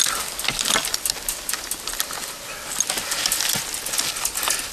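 Chain wire strainer being levered to tension high-tensile fencing wire: irregular metallic clicks of the ratchet and chain, the sharpest about three and three-quarter seconds in.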